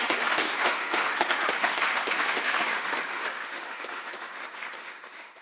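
Audience applauding, many hands clapping, fading out steadily toward the end until it cuts off.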